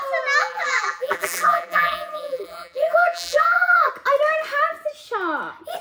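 Children talking in high voices.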